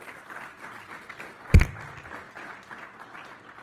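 Audience applauding, stopping abruptly at the end, with one loud thump a little under two seconds in.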